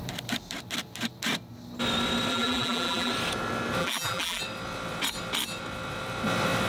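DeWalt cordless drill running in stretches, drilling into fiber cement board to fasten a metal mounting bracket. A quick run of sharp clicks about half a second in, then the motor's steady whine, broken by more clicks midway and starting again near the end.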